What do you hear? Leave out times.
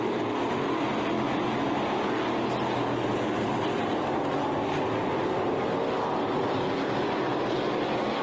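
Several winged sprint cars' V8 engines running at speed together, a loud, continuous drone whose pitches waver and overlap as the cars circle and pass.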